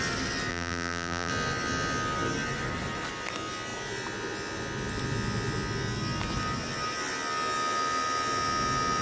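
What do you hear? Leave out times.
Small electric motor spinning a propeller in air.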